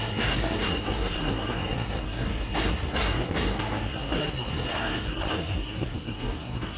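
R160A subway train pulling out of the station past the platform, rumbling, with a steady high-pitched tone and sharp wheel clacks over rail joints near the start and again about two and a half seconds in. It eases off near the end as the last car moves away.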